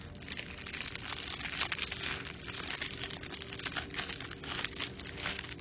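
Thin clear plastic wrap crinkling as it is peeled and unwound from a metal fountain pen, a continuous irregular crackle.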